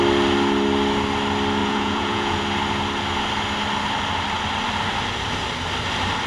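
Yamaha MT-03 motorcycle cruising at highway speed, heard from a helmet-mounted camera: a steady rush of wind and road noise over the engine. A few steady tones fade out by about halfway through.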